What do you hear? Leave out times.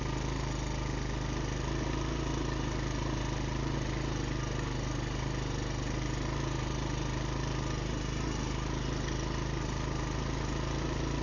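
ATV (quad) engine running at a steady, unchanging pitch, with no revving up or down.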